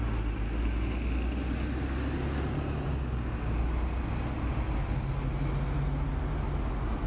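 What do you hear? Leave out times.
Street traffic: cars and a truck passing on a multi-lane road over a constant low engine rumble, with engine notes rising and falling in pitch.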